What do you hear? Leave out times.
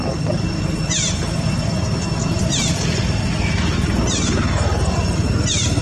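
A bird calling.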